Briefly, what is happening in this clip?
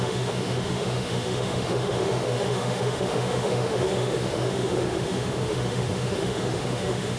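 Lazair ultralight's twin engines and propellers running steadily in level flight, a constant drone, with wind noise on the open-cockpit microphone rising and falling over it.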